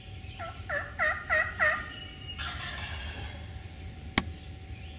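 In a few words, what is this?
wild turkey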